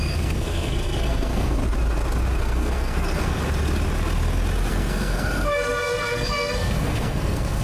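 City road traffic: a steady low din of passing engines, with a loud vehicle horn blast lasting about a second some five and a half seconds in and fainter honks near the start.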